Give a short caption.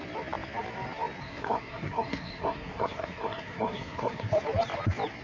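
Chickens clucking in short, repeated calls.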